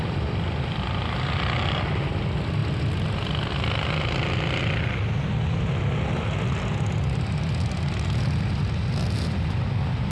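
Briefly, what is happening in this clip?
A large pack of Harley-Davidson motorcycles rolling past slowly: a steady deep rumble of many V-twin engines, with now and then a single bike revving up and down.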